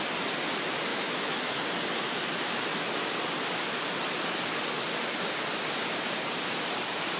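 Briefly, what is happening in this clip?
Steady rushing of a tall waterfall heard from a distance: an even hiss of falling water that holds at one level throughout.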